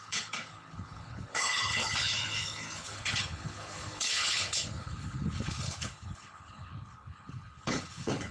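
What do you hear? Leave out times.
Steel tyre lever and steel wheel rim clanking and clinking as a 7.50-16 truck tyre is pried off the rim: irregular sharp metal knocks that ring briefly.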